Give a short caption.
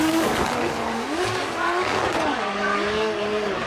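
Two drift cars in a tandem run.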